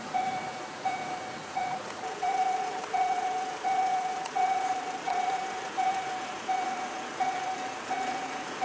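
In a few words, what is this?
level crossing bell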